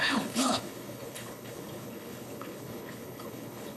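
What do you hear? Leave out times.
Close-up eating sounds.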